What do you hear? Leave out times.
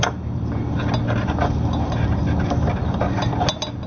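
Small metal clicks and clinks from hand work on a scooter's front axle and wheel hub parts.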